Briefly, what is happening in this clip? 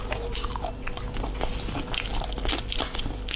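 Close-miked mukbang eating sounds: shellfish shells cracked and peeled by hand, with biting, crunching and chewing in a dense run of irregular clicks and crackles.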